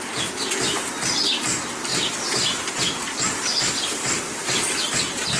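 Husky puppies' paws and claws tapping and scuffling irregularly on wooden deck boards as they wrestle, with soft low thumps of their bodies.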